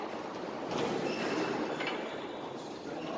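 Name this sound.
glass door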